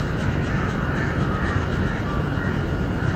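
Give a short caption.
Crow cawing in three runs of short harsh calls.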